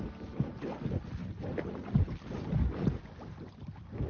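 River water splashing and sloshing irregularly around a small inflatable boat close to the microphone, with wind buffeting the microphone.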